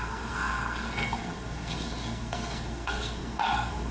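Light kitchen handling: a few soft clicks and knocks as a bowl and a metal skillet are handled on the stovetop, with one sharper knock near the end.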